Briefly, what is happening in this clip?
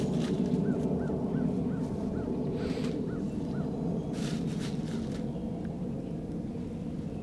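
A steady low rumble that slowly fades, with hens scratching and rustling in dry leaves.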